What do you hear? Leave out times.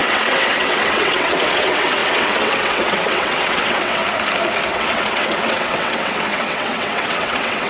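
Bachmann OO gauge USA S100 0-6-0T model locomotive and its coaches running on a model railway track: a steady motor whirr and wheel rumble with faint clicking over the rail joints.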